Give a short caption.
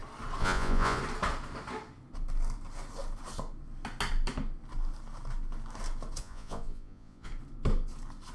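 A trading-card box being unwrapped and opened by hand: plastic wrap crinkling and tearing, and the cardboard box and lid rustling and knocking as they are handled. Scattered short rustles and clicks.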